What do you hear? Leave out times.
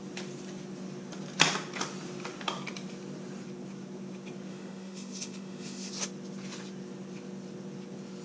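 Blue painter's tape being picked at and peeled off the plastic lenses of spray-painted goggles, giving short crackles and rips now and then over a steady low hum.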